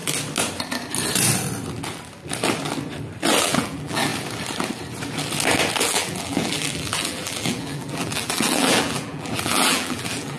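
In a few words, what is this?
plastic wrap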